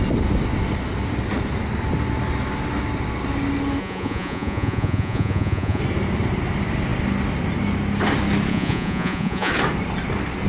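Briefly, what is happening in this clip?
Kobelco long-reach excavator's diesel engine and hydraulics running steadily while it works the bucket.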